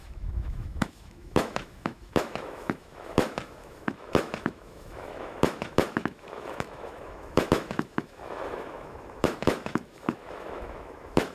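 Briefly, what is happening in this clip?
Fireworks going off.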